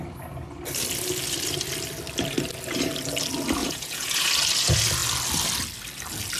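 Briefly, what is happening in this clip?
Kitchen tap running into a stainless steel bowl of cut vegetables while hands rinse them.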